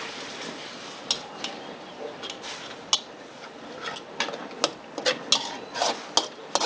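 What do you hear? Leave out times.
Metal kitchen utensils clinking and scraping against cookware or dishes.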